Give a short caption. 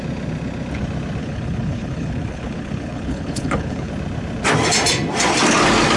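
Heavy machine's engine running steadily, with a few sharp metallic clanks.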